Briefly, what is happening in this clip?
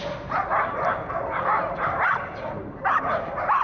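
Groenendael (Belgian Shepherd) barking repeatedly in quick runs during protection training.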